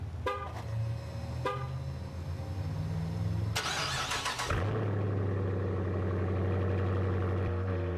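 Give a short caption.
A 2017 Dodge Charger R/T's 5.7-litre HEMI V8 is started from the key fob after two short horn chirps.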